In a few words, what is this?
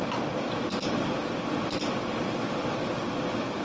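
computer mouse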